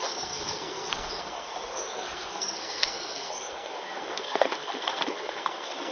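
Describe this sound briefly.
Shallow stony stream flowing steadily, with small birds singing short bursts of rapid high trills and chirps now and then, and a few sharp clicks and small splashes.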